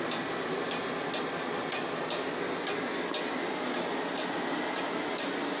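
Antique 1800s Black Forest pendulum clock ticking: the escapement gives faint, even tick-tock clicks at about two a second.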